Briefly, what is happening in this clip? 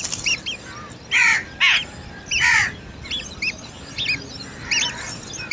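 Birds calling: many short chirps and harsher calls, repeated irregularly, some in quick runs of several notes.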